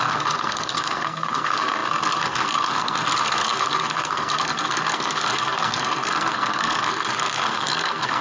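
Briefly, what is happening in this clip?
Several HEXBUG Nano Nitro vibrating robot bugs buzzing and rattling as they skitter through plastic habitat tubes and plates.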